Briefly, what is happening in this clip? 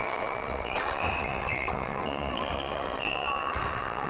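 Several badminton games in a large sports hall: frequent sharp hits of rackets on shuttlecocks and players' footfalls on the wooden court, over continuous chatter of voices.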